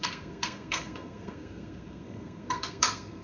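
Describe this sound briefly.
Scattered sharp metallic clicks and taps of barstool hardware, as bolts are fitted and turned into the steel mounting plate under the seat; a few light clicks.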